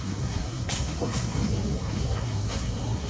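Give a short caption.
Indistinct distant human voices over a steady low outdoor rumble.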